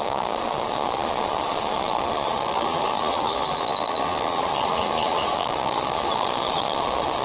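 A small songbird sings short, rapid, high trills a few times over a steady background rush of outdoor noise.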